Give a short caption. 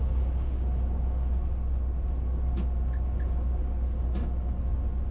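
Inside the cab of a Volvo B9R coach cruising on the highway.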